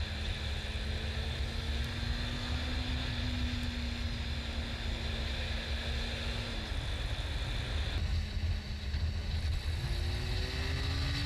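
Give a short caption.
Honda CB400 Super Four motorcycle's inline-four engine running while the bike is ridden, with heavy wind noise on the microphone.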